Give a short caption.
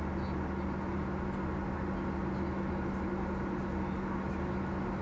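Steady cabin noise inside a Boeing 737 in flight: the engines' even drone and rushing airflow, with a constant low hum.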